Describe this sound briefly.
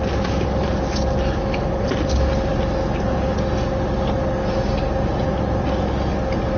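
Steady hum of a car idling, heard inside its cabin, with faint crunches of thin-crust pizza being chewed. A few sharp clicks stand out.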